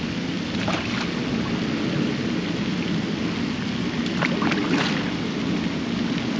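Hooked carp thrashing at the water's surface, making a few brief splashes about a second in and again around four to five seconds in, over a steady background hiss.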